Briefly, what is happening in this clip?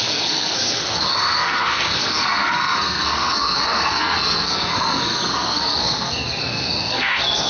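Insect chorus, a steady high-pitched trilling buzz throughout.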